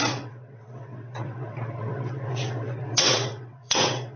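Small ball-peen hammer tapping a ground steel marking bar fed through the rifle action, to dent transfer marks onto the polished barrel breech for the extractor cut. A sharp metallic tap comes just after the start, lighter taps follow in the middle, and two hard taps under a second apart come near the end, each with a brief ring, over a steady low hum.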